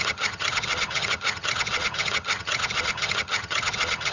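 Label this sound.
mechanical clicking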